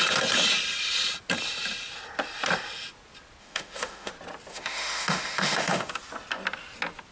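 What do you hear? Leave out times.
Toy Hotpoint washing machines handled close up: scattered clicks, taps and knocks of their plastic parts.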